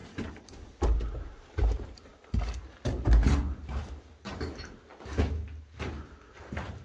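Footsteps on a floor strewn with rubble and grit, an irregular string of steps, each a low thud with a short scrape.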